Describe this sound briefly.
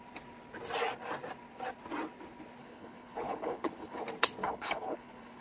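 Wooden jigsaw puzzle pieces sliding and rubbing across a tabletop under the fingers, in two spells of scraping with light taps.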